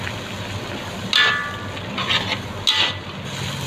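Metal spatula stirring vegetables in a steel wok: scraping, with three ringing clanks against the pan about a second and a half apart, over a steady low hiss from the simmering sauce.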